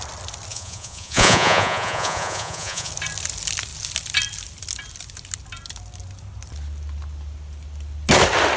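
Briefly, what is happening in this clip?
Mossberg JM Pro 12-gauge shotgun firing three shots.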